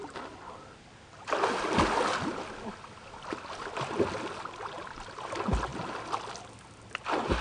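A swimmer splashing through lake water, strokes and kicks churning the surface in repeated bursts. The loudest burst comes about one and a half seconds in.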